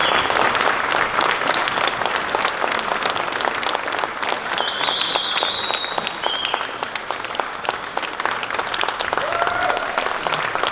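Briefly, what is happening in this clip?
A large audience applauding, many people clapping at once.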